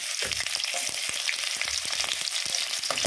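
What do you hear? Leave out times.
Sliced onions hit hot oil with cumin seeds in a kadhai.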